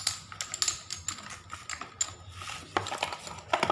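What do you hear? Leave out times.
Glazed ceramic tiles clinking and scraping against each other as they are packed into a cardboard box, with cardboard scuffing and knocking as the lid is closed.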